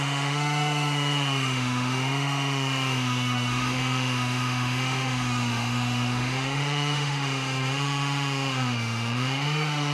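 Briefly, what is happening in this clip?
Stihl chainsaw on a chainsaw mill ripping lengthwise through a pine log under load, its engine pitch wavering up and down as the cut is fed.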